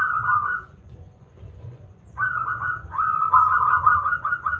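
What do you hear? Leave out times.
Zebra dove cooing: phrase after phrase of fast, stuttering trilled notes.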